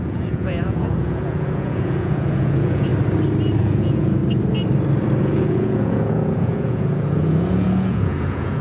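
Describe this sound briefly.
A steady stream of motorcycles riding past one after another, their engines running in an unbroken mix whose pitch rises and falls as each bike goes by.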